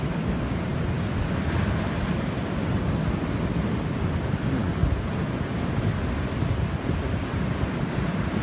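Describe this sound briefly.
Waves of a rough sea breaking and washing over a rocky shore, with wind buffeting the microphone.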